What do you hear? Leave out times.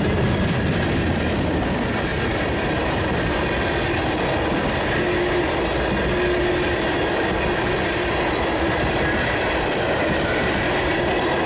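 Freight train cars rolling past at close range: a steady rumble and clatter of steel wheels over the rail joints, with a faint steady squeal from the wheels.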